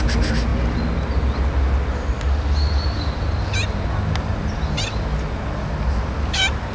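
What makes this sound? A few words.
cat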